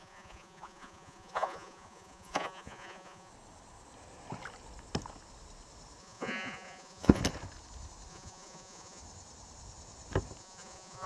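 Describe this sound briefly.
A handful of sharp knocks and bumps on a plastic sit-on-top kayak.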